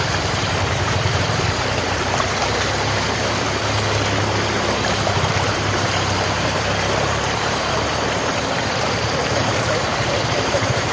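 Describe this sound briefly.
Shallow stream water running steadily over rocks as it spills out of a concrete culvert.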